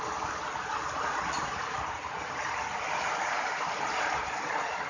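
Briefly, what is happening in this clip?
Heavy rain falling steadily on the road and a shelter roof, with water streaming off the roof edge.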